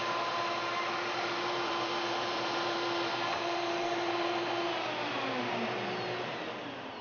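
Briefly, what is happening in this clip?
Plunge router with a one-inch ultra shear bit starts up and runs at a steady high whine, set to speed five, while taking a half-millimetre surfacing pass across a butcher block.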